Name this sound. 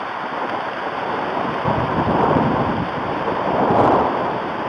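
thunderstorm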